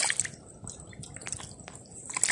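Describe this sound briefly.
Snakehead fish wriggling and flopping over one another in wet mud and shallow water: faint wet squelching and small splashes.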